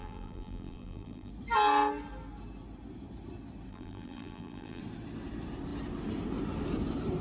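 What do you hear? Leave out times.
Three short blasts on the air horn of an EMD diesel locomotive, sounding for the grade crossing.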